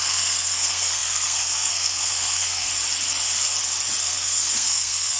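Spiced cauliflower sizzling in hot oil in a wok over the flame: a steady frying hiss as the dish is dry-fried (bhuna) until cooked through. A steady low hum runs underneath.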